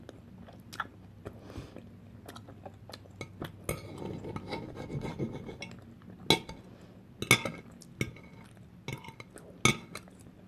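Metal knife and fork cutting food on a plate: a scraping stretch about halfway through, then several sharp clinks of cutlery on the plate.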